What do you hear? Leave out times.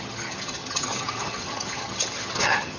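A Chihuahua and another small dog chewing and licking rib meat from a person's fingers: a run of irregular wet clicks from mouths and teeth.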